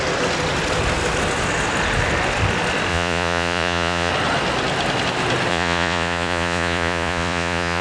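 Street traffic on a busy city avenue: cars and a motor scooter driving past, a steady wash of traffic noise.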